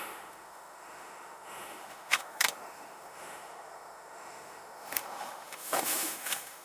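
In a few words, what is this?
handling junk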